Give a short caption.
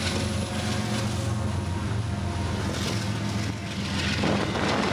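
Union Pacific freight train's diesel locomotives running as they approach and pass below, a steady low engine drone that grows louder.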